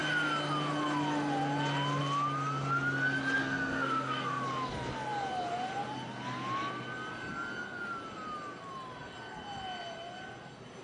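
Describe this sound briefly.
Air Tractor AT-802 turboprop passing low, its deep engine drone slowly falling in pitch.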